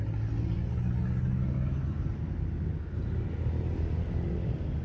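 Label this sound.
engine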